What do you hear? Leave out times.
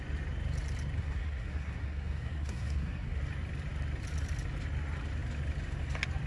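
Steady low hum of an idling car engine, heard from inside the vehicle.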